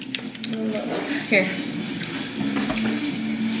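Over-ear headphones being handled and fitted over a head: a few light clicks and knocks of the plastic headband and ear cups.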